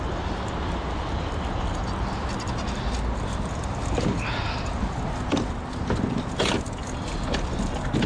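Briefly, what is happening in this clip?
A steady low rumble.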